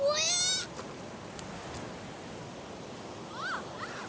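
A child's high-pitched, quavering shriek, under a second long, as surf washes over, followed near the end by a couple of short, fainter squeaks. Steady hiss of breaking surf underneath.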